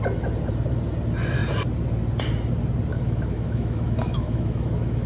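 A wine glass being handled and sipped from: a few light clicks and a brief soft liquid sound, over a steady low hum.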